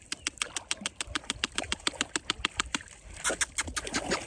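Small water splashes lapping close by, a quick run of faint sharp clicks about eight a second, with a louder cluster of splashes near the end.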